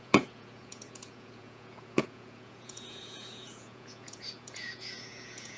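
Computer mouse and keyboard clicks. Two sharp clicks, about half a second and one and a half seconds in, are the loudest, with lighter scattered clicks around them.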